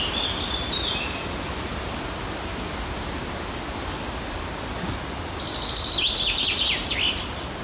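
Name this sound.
songbird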